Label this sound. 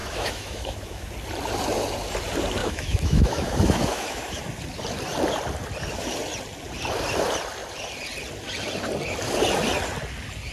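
waves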